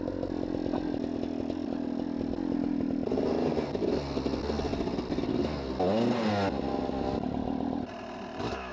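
Enduro dirt bike engine revving hard and unevenly, with a quick rise and fall in pitch about six seconds in, then settling to a lower, steadier run near the end.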